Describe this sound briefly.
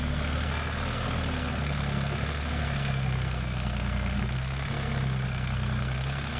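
Ford 555 backhoe's engine running while digging, its pitch shifting as it works.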